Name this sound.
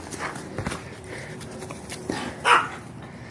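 dog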